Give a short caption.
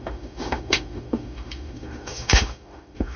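Light scattered clicks and snaps from handling a Crosman 357 CO2 revolver while it is being loaded, as its six-shot rotary clip goes into the gun.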